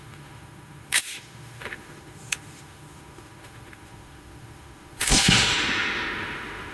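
Suppressed AR-15 (223 Wylde barrel, Liberty Infiniti X suppressor) firing handloaded .223 rounds: two sharp shots about four seconds apart, one about a second in and one near the end. The second shot is the louder one and echoes away over about two seconds. Faint clicks fall between the shots.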